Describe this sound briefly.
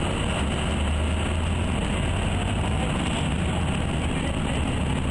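Inside a NovaBUS RTS city bus under way: steady, loud engine rumble and road noise, with a strong low drone.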